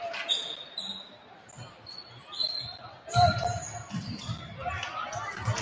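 A basketball being dribbled on a hardwood gym floor, bouncing repeatedly from about halfway through. Sneakers squeak on the court.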